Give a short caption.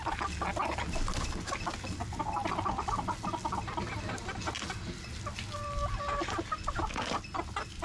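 Flock of native chickens, hens and roosters, clucking in short calls as they crowd a feed bucket.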